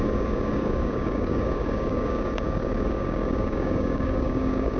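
Snowmobile engine running steadily under way on a packed snow trail, heard close from the handlebars, with a single sharp tick about halfway through.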